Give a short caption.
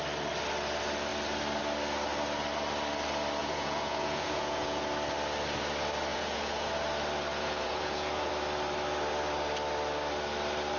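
Cessna 172's single piston engine and propeller running steadily at full takeoff power, heard from inside the cabin through the takeoff roll and lift-off.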